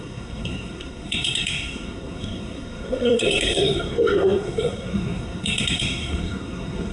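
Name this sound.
computer mouse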